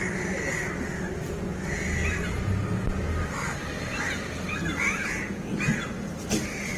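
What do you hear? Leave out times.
Crows cawing on and off, with a few sharp clicks scattered through.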